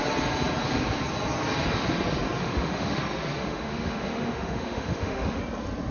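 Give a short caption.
Jet airliner flying low overhead.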